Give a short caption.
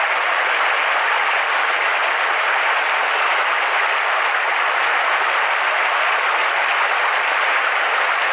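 Steady rush of a shallow mountain stream running over stones, an even hiss that holds at one level throughout.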